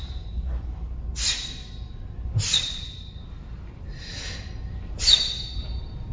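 Sharp, hissing exhalations from a taekwondo performer, one forced out with each technique of the pattern: four crisp bursts and one softer one, about a second or so apart, with the snap of the uniform.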